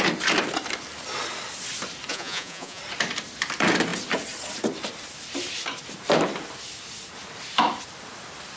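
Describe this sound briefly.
A wardrobe door and clothes being handled: a handful of separate short knocks and rustles spread across the stretch, over a steady low hiss.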